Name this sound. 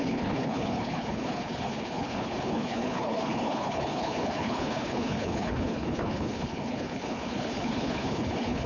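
train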